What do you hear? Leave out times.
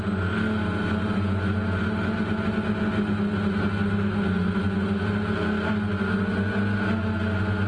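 DJI Phantom quadcopter's electric motors and propellers whining steadily, heard up close from the GoPro mounted on the drone, the pitch wavering slightly as it flies.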